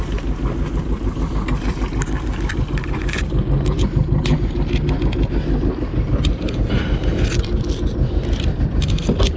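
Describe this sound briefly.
A sailboat's auxiliary motor running steadily under way, pushing the boat along below full throttle.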